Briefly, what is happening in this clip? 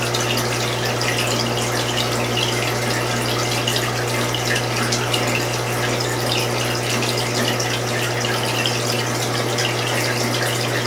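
Saltwater aquarium water trickling and splashing steadily over a low, constant pump hum.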